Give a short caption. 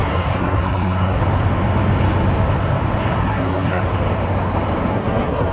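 Diesel freight trains passing.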